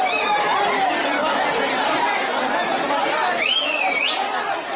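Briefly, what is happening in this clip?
Dense crowd of many people talking and shouting at once.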